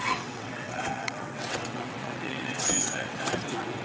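Chef's knife slicing a scotch bonnet pepper, the blade clicking sharply against the cutting board several times at an uneven pace.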